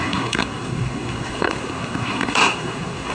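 Metal spoon spreading mayonnaise on burger buns, knocking lightly against the plate: a handful of short clicks, the loudest about two and a half seconds in.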